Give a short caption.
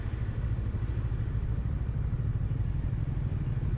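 Rusi Cyclone 400S motorcycle under way at a steady pace: engine and road noise as one constant low rumble with a rushing hiss, loud and even throughout, with no clear revs or gear changes.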